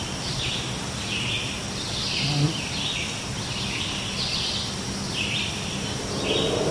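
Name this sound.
animal calls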